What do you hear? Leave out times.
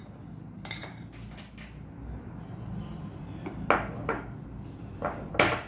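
Porcelain bowls clinking and knocking a few times as an egg is tipped from one bowl into another.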